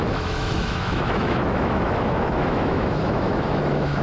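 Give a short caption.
Motorcycle engine running while riding along a road, its note shifting up and down in pitch as the speed and gears change, with wind rushing over the microphone.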